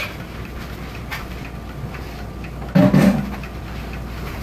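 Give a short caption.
Kitchenware clinking and knocking as tea is made, over faint ticking.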